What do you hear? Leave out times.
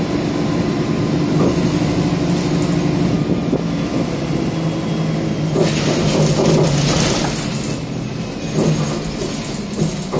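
MAN 18.240 single-deck bus heard from inside the cabin while driving: its six-cylinder diesel engine and automatic gearbox pulling, the engine note rising and falling as it works through the gears.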